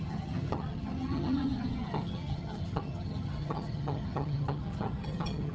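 Eatery ambience: murmured voices of other diners and frequent sharp clinks of spoons and forks on ceramic plates, over a low steady rumble.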